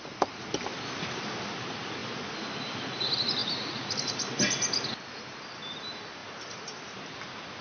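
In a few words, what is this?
van door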